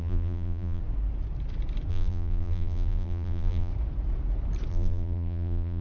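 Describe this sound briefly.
Jeep Cherokee XJ driving, heard from inside the cabin: a steady low rumble of engine and tyres.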